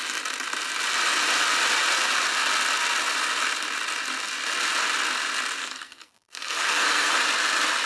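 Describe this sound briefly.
Ocean drum tilted slowly, its small beads rolling across the drumhead in a soft, wave-like rushing wash.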